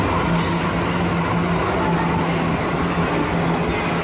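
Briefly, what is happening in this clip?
Tokyo Metro Ginza Line subway train pulling out of the station and running past close by, a steady rumble of wheels on rail with a low hum throughout.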